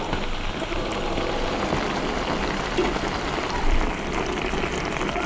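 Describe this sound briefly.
Beef tripe and cabbage sizzling in sauce in a wok.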